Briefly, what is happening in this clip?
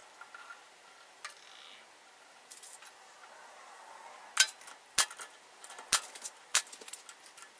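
Wooden frame pieces knocking and clicking against each other and the table saw's metal top as they are handled and fitted together, in sharp single knocks and quick clusters.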